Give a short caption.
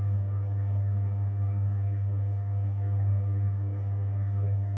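Milling machine running with its spindle turning: a loud, steady electric-motor hum with an even set of overtones.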